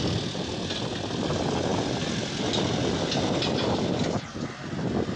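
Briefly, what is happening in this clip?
Zetor Major CL 80 tractor's diesel engine running under load as it pulls a power harrow and seed drill through dry soil, with irregular gusty rumble from wind on the microphone.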